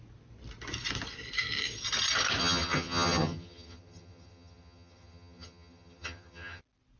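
Gold rhinestone chain clicking and rattling as it is handled and pressed around the rim of a glass plate: a dense run of tiny clicks for about three seconds, then a few single clicks.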